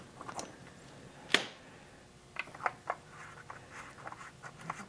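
Scattered light metallic clicks and taps from a torque wrench being worked on the 36 mm cap nut of a plastic oil filter housing, with one sharper click about one and a half seconds in.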